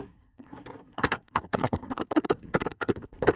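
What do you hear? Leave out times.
Hammer tapping along the edge of a sheet-metal door sill pan to fold it over.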